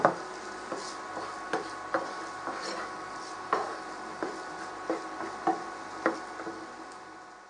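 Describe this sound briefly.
Chopped onion sizzling in butter in a frying pan while a spoon stirs it.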